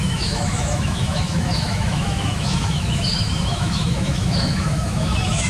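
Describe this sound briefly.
Birds chirping.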